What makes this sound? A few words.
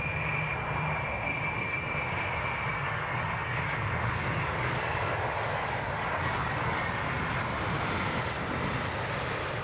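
jet airliner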